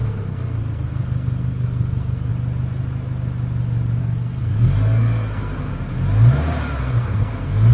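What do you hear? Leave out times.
2020 Subaru Outback XT's turbocharged 2.4-litre flat-four, heard at the rear exhaust outlets. It idles steadily.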